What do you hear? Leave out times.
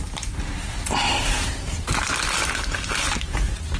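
Plastic card sleeves and the foil wrapper of a 2019 Panini Mosaic basketball pack being handled, crinkling and rustling in scattered bursts with small clicks, as the wrapper is torn open.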